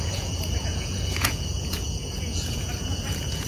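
Outdoor ambience of a steady insect drone: several high, even tones that hold without a break, over a constant low rumble. A single sharp click comes about a second in.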